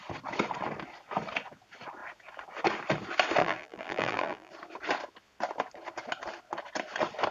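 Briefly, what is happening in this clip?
Cardboard box being opened and handled by hand: irregular crackling, scraping and light tapping of the cardboard as the boxed speakers are slid out.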